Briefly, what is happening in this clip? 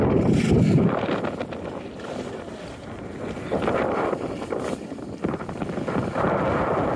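Skis hissing and scraping over packed snow while wind buffets the microphone as the filmer skis downhill.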